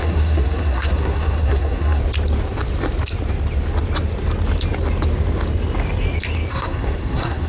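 Close-up mouth sounds of a person chewing rice and curry: wet lip smacks and sharp clicks at irregular moments, over a steady low hum.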